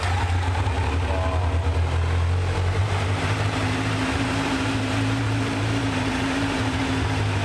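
Kawasaki Z900 demo bike's inline-four engine on its stock exhaust, running steadily at idle. A slightly higher hum joins in from about three seconds in until about seven seconds.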